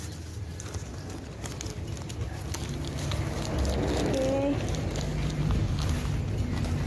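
A black plastic bag rustling and crinkling as groceries are handled and packed into it, with scattered light clicks over a low background rumble. A short voice-like sound comes about four and a half seconds in.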